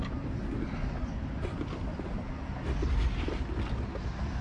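Steady low rumble of wind on the microphone, with a few faint clicks and knocks from a red plastic bait container being handled.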